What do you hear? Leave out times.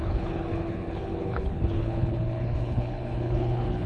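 A motor engine drones steadily.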